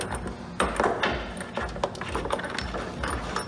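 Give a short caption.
Scattered clicks, rattles and light knocks from hands handling plastic parts and fittings around a truck headlight housing, with a few louder clacks along the way.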